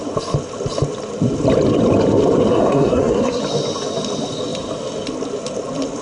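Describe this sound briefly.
Scuba diver breathing slowly through a regulator underwater.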